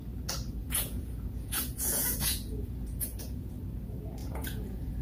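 A person chewing food close to the microphone: scattered wet mouth smacks and clicks at irregular moments, with a slightly longer run of smacking about two seconds in.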